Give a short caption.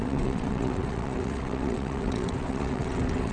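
Road buzz of a bicycle rolling on wet pavement, picked up through a handlebar-mounted microphone: a steady rushing noise with a low, even hum.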